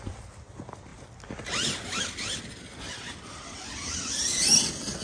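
Losi King Sling RC mega truck's electric motor, run on a 3S LiPo, whining up and down in pitch as the truck speeds up and slows. The whine is faint at first, starts about one and a half seconds in and grows louder towards the end.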